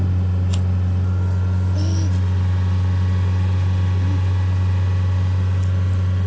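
Steady, low engine hum that does not change in pitch or level.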